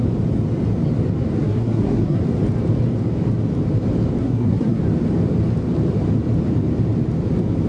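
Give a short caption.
Steady, loud low rumble of an airliner's engines and rushing air heard inside the cabin, shortly after takeoff.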